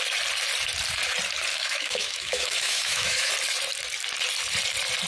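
Chicken pieces sizzling in hot oil in a nonstick karahi, raw chicken frying toward golden. A spatula turns them, with small clicks and scrapes against the pan. Near the end a short, steady buzz cuts in.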